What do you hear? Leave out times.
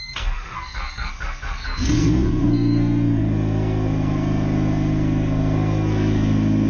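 A car's warning chime beeps a few times.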